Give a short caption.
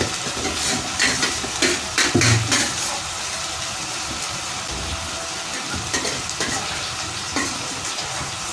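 Meat, onion and tomato sizzling as they fry in oil in a pot: a steady hiss.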